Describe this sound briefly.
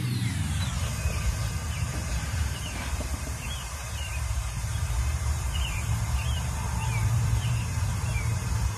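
Outdoor gas burner flame running with a steady low rumble, while small birds chirp again and again in the background.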